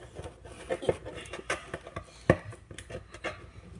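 Irregular scraping, rustling and tapping as someone works at a taped cardboard package to get it open, with a sharp knock about halfway through.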